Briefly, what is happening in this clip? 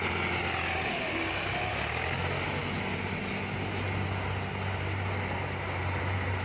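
Diesel engines of a Belarus 510 and an Al-Ghazi farm tractor running under load as the tractors push soil with their blades.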